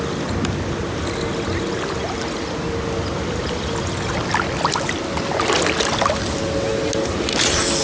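Water splashing and trickling as a buzz bait is reeled across the pond surface, churning the water. Near the end come a few sharp clicks and a brief rustle of handling close to the microphone.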